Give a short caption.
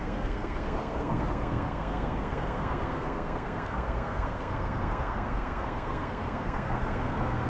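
Street traffic: a steady road hum.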